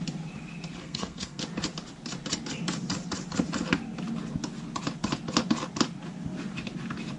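Small plastic parts clicking and scraping in irregular runs as a USB charger and voltmeter unit is pushed and tightened into its mount, over a steady low hum.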